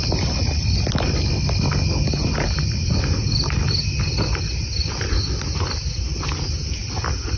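A steady, high chirring chorus of insects, with scattered footsteps and small clicks on the ground.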